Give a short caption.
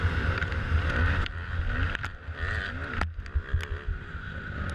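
Kawasaki motocross bike engine heard from a camera mounted on the bike, revving up and down as the rider accelerates along the track, with wind buffeting the microphone and occasional knocks.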